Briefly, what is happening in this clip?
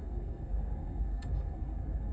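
Inside the cabin of a 2012 Toyota RAV4 on the move: a steady low rumble of road and engine noise.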